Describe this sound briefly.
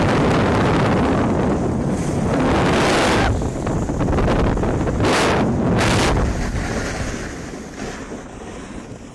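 Heavy wind buffeting the camera's microphone while moving down a ski slope.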